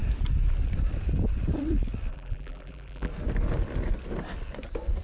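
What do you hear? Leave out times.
Mountain bike descending a rough dirt singletrack at speed: knobbly tyres on dirt, with the chain and frame rattling and knocking over bumps, and wind buffeting the microphone.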